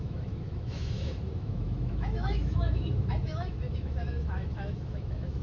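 Inside a New Flyer XD60 articulated diesel bus: a short hiss of compressed air about half a second in, then the engine rumble swells from about one and a half seconds in as the bus moves off.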